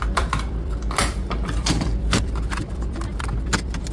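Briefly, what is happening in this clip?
Scattered small clicks and taps of plastic and metal laptop parts being handled: components and the motherboard of an opened HP laptop being fitted by hand.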